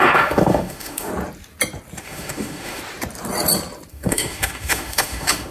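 Wire whisk beating gram flour and water into a thick batter in a glass bowl. The wires click against the glass and scrape through the stiff mix in uneven strokes, loudest in the first second.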